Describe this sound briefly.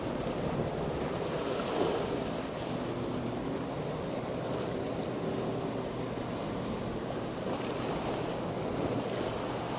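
Wind blowing on an outdoor microphone over washing water, with a steady low engine drone underneath.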